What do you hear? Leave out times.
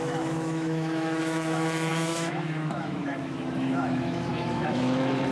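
Several stock cars racing on a dirt oval. The engines run continuously, their pitch rising and falling over and over as the cars accelerate and back off through the laps.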